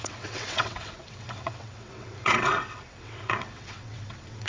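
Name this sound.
bandsaw blade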